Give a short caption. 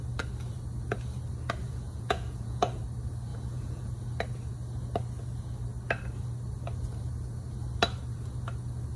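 Spatula scraping and tapping against a glass bowl as thick blended sauce is scraped out into a metal pan.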